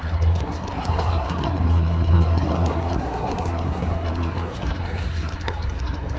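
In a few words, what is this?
pouring oil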